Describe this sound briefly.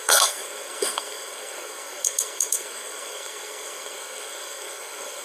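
Scattered sharp clicks of a computer mouse.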